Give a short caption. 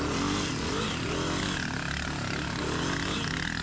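ATV engine running.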